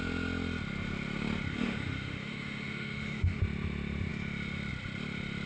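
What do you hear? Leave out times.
KTM dirt bike engine running under way, its revs climbing and dropping again and again as the bike accelerates and shifts.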